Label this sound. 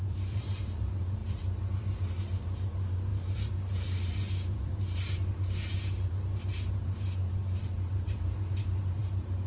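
safety razor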